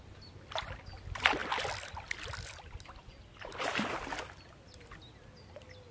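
Hooked carp splashing at the water's surface while being played on the rod, in three noisy bursts: a short one about a second in, a longer one around two seconds, and another around four seconds.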